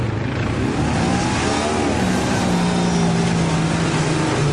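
Pickup truck's engine revving under load as it pushes through deep mud. The revs climb about a second in, hold high and steady for a couple of seconds, then dip briefly near the end.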